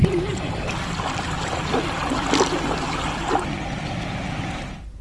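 Floodwater of a swollen river rushing past, a steady noisy hiss with a few faint wavering sounds in it; it cuts off about five seconds in.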